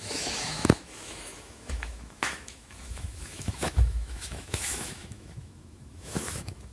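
Camera handling noise: rustling with scattered sharp knocks and low thumps as the phone is moved down and set at floor level on a wooden parquet floor, the loudest knock about half a second in.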